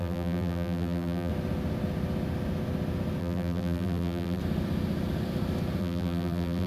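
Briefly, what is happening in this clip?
Iveco Crossway bus's diesel engine running steadily while the bus is under way, with a constant hum and a steady tone above it.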